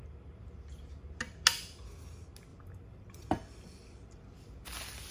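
A few sharp clicks, then from about four and a half seconds in, plastic bubble wrap crinkling as it is handled, over a low steady hum.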